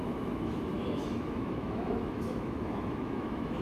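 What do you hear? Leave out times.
Seoul Subway Line 8 train running, heard from inside the passenger car: a steady rumble of wheels on rail and car noise, with a few faint clicks.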